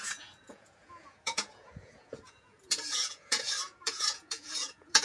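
Flat metal spatula scraping around the inside of a metal wok (kadai), gathering the last of the curry. A couple of separate scrapes come first, then a run of about five quick scrapes, roughly two a second, in the second half.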